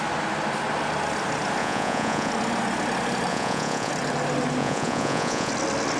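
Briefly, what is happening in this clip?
Vintage bus diesel engines and other heavy vehicles running along a street, with the engine note rising several times as they pull through the gears.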